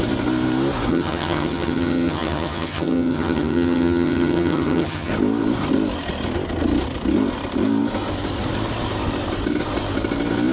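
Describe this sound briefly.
Husqvarna TE 250i two-stroke dirt bike engine revving up and down again and again as it is ridden through rough, rutted trail.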